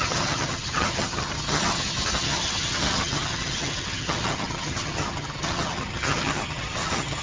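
Footsteps crunching through packed snow, a continuous run of crackly crunches, over a low rumble.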